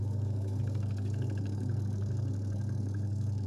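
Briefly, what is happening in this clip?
Sharp Aqua Magic twin-tub washing machine's spin-dryer motor running with a steady mains hum.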